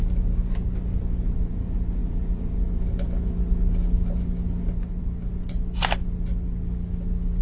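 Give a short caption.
Tools and small metal parts being handled on a workbench during amplifier assembly: scattered clicks and taps over a steady low hum.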